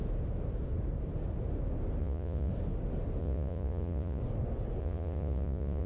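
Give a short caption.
Steady road noise of a car being driven: an even rumble of tyres and wind that holds constant throughout.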